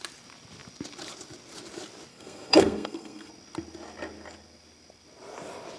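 Differential carrier and ring gear being worked loose and lifted out of a 10-bolt rear axle housing: faint scattered metal clicks and scrapes, with one louder knock about two and a half seconds in.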